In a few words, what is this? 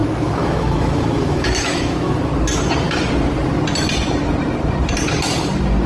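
motorcycle chain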